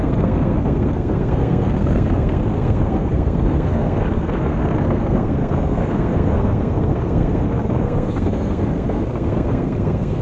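Steady wind buffeting the microphone, a dense low rumble, over the sound of a boat on open water.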